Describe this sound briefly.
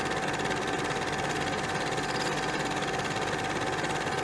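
Steady mechanical whirring with a constant mid-pitched hum over an even hiss, unchanging in level.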